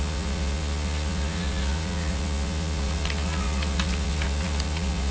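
Steady electrical mains hum: a low buzz with a stack of overtones over faint hiss, with a few faint small ticks about two and a half to three and a half seconds in.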